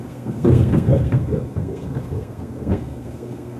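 Inside an Izukyu 2100 series train car: a sudden loud thump about half a second in, followed by clattering and knocks through the car body. Near the end the low-tone TDK806-type DC traction motor begins to whine, rising in pitch as the train pulls away.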